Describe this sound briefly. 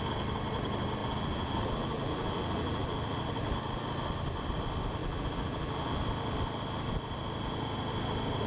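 Motorcycle engine running at a steady pace, heard from a camera mounted on the bike behind its windscreen, with a steady whine over a rough wind rumble on the microphone.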